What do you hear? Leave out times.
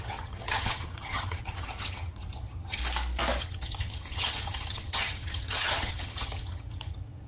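Clear plastic wrapping on a trading-card box crinkling and tearing as hands unwrap it, in a string of short, irregular crackles.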